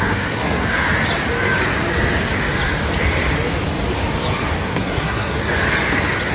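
Crows cawing repeatedly over a steady background hiss.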